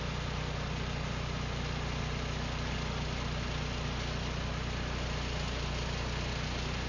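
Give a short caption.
Woodland Mills HM126 portable bandsaw mill running, its 14 hp engine held steady while the band blade rips through a white cedar slab.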